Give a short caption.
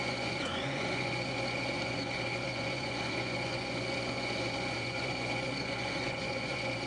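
Electric motors on a competition robot whining at a steady high pitch.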